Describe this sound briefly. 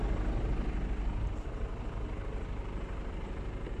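Mercedes-Benz Actros 2548 tractor unit's 480 hp straight-six diesel idling steadily.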